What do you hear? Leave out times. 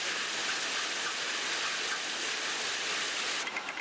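Traditional Nepali water mill (ghatta) running, its water-turned millstone grinding barley with a steady rapid clatter.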